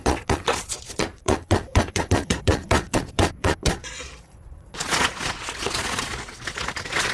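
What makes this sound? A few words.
kitchen knife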